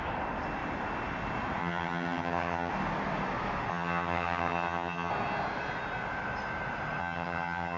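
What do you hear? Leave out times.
NJ Transit River Line Stadler GTW diesel light rail train approaching, its diesel engine running with a steady low hum.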